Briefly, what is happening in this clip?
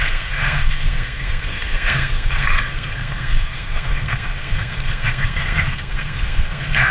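Sledge runners hissing and scraping over packed snow in short, irregular bursts, over a low steady rumble.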